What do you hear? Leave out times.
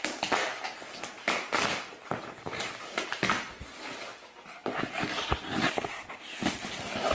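A cardboard shipping box being opened by hand: packing tape pulled off and cardboard flaps scraping and knocking, an irregular run of scratches and taps.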